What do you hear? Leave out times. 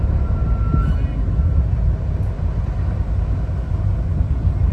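Heritage diesel locomotive engine running, a steady low rumble, with faint voices of people on the platform.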